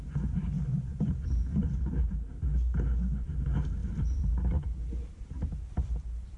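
Low rumble and buffeting on the camera microphone, with scattered clicks and rustles, starting suddenly and easing off near the end.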